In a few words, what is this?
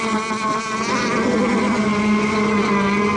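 RC boat engine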